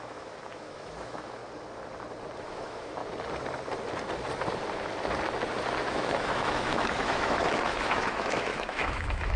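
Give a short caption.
Subaru Outback Wilderness driving over a loose gravel road toward the camera: tyres crunching and crackling on the gravel, growing steadily louder as it approaches.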